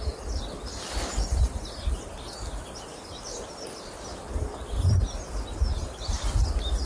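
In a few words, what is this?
wind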